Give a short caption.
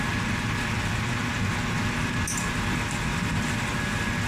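Tomato sauce simmering in a large nonstick pan on high heat, a steady low bubbling rumble.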